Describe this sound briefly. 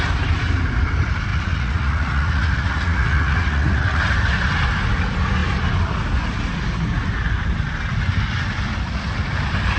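City street traffic: a motor vehicle passes close by.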